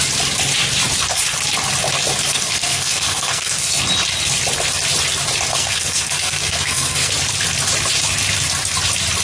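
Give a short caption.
Rainwater running off the side of a terrace and splashing steadily onto wet ground during light rain, with many small drop ticks scattered through it.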